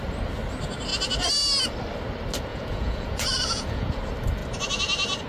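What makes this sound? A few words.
goat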